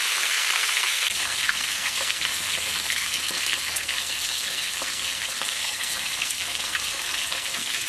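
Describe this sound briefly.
Chunks of fish deep-frying in hot oil in a wok.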